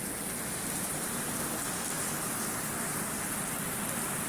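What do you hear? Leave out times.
Heavy rain falling steadily on gravel ground, an even hiss with scattered close drops ticking.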